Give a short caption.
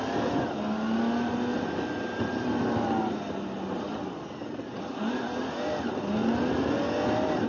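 Volvo FM truck's engine heard from inside the cab, played back fast for a time-lapse, so its note sweeps up and down over and over.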